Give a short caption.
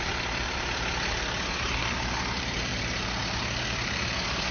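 Diesel engine of a rear-loading garbage truck idling steadily.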